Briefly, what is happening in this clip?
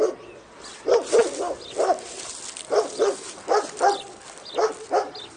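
A dog barking over and over, short barks in quick runs of two or three.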